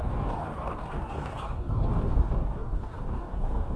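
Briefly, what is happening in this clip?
Wind rumbling on the microphone over small sea waves lapping and washing around a submerged breakwater.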